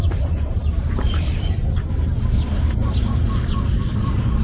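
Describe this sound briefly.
Outdoor ambience: a steady high-pitched insect drone with scattered short bird chirps over a low rumble.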